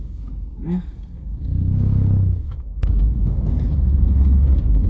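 Car engine rising in pitch about two seconds in, then loud, steady low road rumble inside the cabin as the car pulls away. A short vocal sound comes about a second in.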